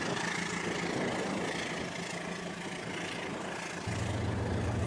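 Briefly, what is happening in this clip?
Toy train running on its track, with train running sounds.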